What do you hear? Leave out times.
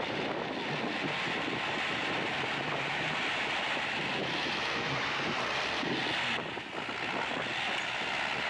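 Farm tractor engine running under load while it drags felled date palm trunks along the ground.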